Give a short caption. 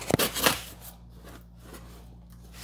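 Folding knife slitting packing tape on a cardboard box, a hissing scrape with each cut, broken by a few sharp knocks of cardboard.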